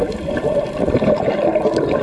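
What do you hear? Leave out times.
Muffled underwater sound picked up by a diving camera.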